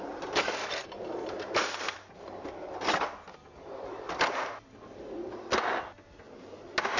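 Kitchen drawers being pulled open and pushed shut one after another: each one a sliding rattle of the runners ending in a sharp knock, about one every second and a bit, some seven times.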